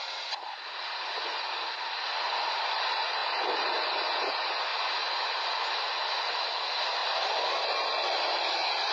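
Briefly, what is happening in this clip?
T-72 tank's V12 diesel engine and tracks running, heard through thin, hissy old film sound with no bass.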